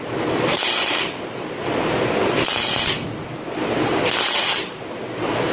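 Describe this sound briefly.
MIG welder stitch-welding sheet steel.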